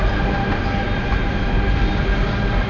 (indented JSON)
{
  "title": "Shanghai, China - In the subway",
  "date": "2013-11-21 16:12:00",
  "description": "walking in the Yuyuan Garden station, from Yuyuan Garden Station to East Nanjing Road Station, Binaural recording, Zoom H6+ Soundman OKM II",
  "latitude": "31.24",
  "longitude": "121.48",
  "altitude": "6",
  "timezone": "Asia/Shanghai"
}